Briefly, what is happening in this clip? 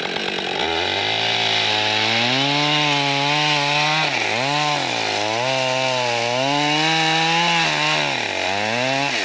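Husqvarna two-stroke chainsaw cutting into a standing tree to fell it.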